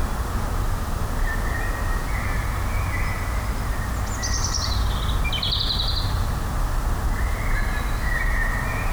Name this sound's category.
Soundscapes > Nature